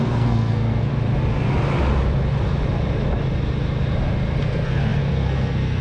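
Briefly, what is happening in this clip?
Motorcycle engine running at a steady low pitch while riding.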